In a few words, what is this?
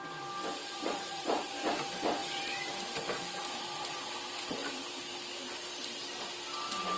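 frying food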